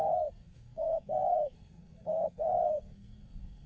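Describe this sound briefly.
Spotted dove cooing.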